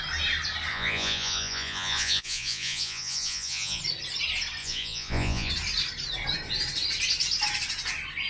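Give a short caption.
Alexandrine parakeet calling.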